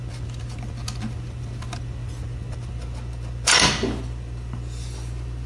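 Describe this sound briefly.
A few light metal clicks as a finned alloy cylinder barrel is eased up its studs and off the piston of a Vincent twin engine.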